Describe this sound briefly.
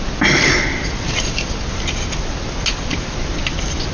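Wange plastic building bricks being handled and pressed together: a few sharp clicks and taps.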